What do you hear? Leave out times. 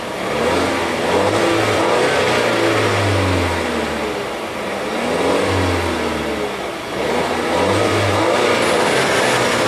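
2016 Volvo XC90's 2.0-litre supercharged and turbocharged inline-four, in Park, revved over and over in quick blips.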